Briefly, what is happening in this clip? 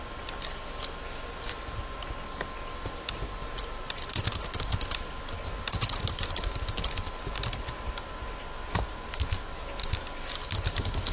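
Typing on a computer keyboard: irregular key clicks with a few louder strokes, over a faint steady tone.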